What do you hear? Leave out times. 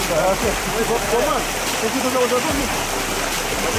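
Several men's voices talking and calling to one another as they work together to shift a boulder, over the steady noise of a shallow running stream.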